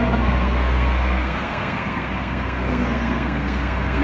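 Steady low background hum and room noise, with no distinct events.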